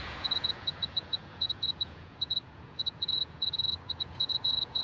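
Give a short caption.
Clear-Pulse Mr. Gamma A2700 gamma dosimeter's buzzer giving short, high, single-pitch beeps at random, uneven intervals, one for each detected gamma count, over a soft background hiss that swells and fades a few times.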